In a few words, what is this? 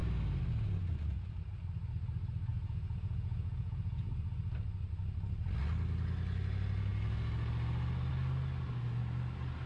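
car engine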